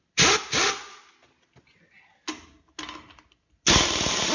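Modified pneumatic impact wrench hammering on a lug nut, trying to break loose a nut tightened with a stronger impact gun at its lowest setting. Two short bursts come about half a second in, then a few brief blips, then a longer burst of just under a second near the end, each fading out after the trigger is released.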